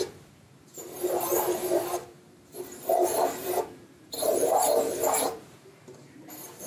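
Felt-tip Sharpie marker rubbing across paper in quick strokes as oval shapes are drawn: about five strokes, each roughly a second long, with short pauses between them.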